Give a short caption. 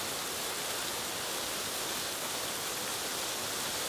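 Waterfall rushing steadily: an even, unbroken hiss and splash of falling water that holds the same level throughout.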